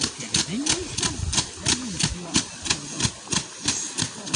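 Rice sheaves being beaten by hand to thresh out the grain: a steady run of sharp thwacks, about three a second, from several threshers working together.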